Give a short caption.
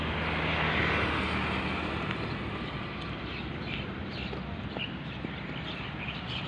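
A motor vehicle passing.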